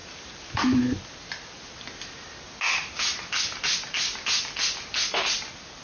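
Pump-action setting spray misting onto a face: about nine quick short sprays in a row, roughly three a second, after a click about a second in, with one more spray near the end.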